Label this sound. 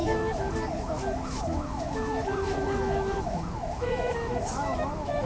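siren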